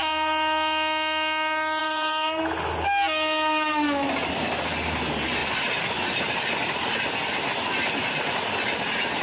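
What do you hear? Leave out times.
WAP-7 electric locomotive's air horn sounding in two blasts.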